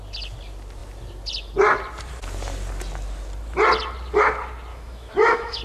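A dog barking: single short barks, the first about one and a half seconds in, then four more in the second half, two of them close together each time.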